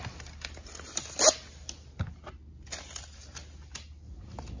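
Rustling and scattered light clicks, like things being handled, with one louder rustle about one and a half seconds in.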